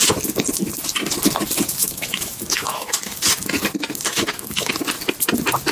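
Mouth sounds of someone eating whipped-cream sponge cake: chewing with many short, irregular wet clicks.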